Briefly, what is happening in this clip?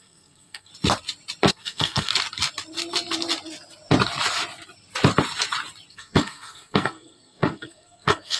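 Hands rubbing coarse salt into raw fish in a basin: irregular sharp knocks and taps as the fish are picked up and set down against the basin, with short scraping, rubbing sounds of the salt between them.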